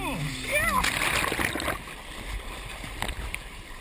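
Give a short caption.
Towing motorboat's engine droning steadily, its pitch stepping down and back up as the throttle changes, with water rushing under a towed tube.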